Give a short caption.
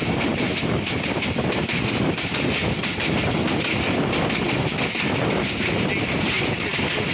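Passenger train running at speed, heard through an open window: steady noise of wheels on rails with a dense rattle of the carriage.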